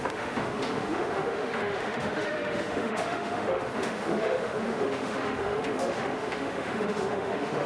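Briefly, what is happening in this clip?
Many people talking at once: a steady hubbub of overlapping voices with no single clear speaker, in a large, echoing hall.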